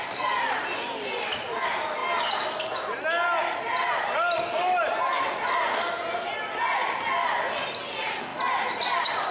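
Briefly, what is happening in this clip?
A basketball bouncing on a hardwood gym floor, with shouting voices from players and spectators, echoing in a large hall.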